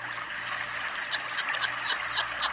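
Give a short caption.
Bathtub tap running, a steady stream of water pouring into the tub.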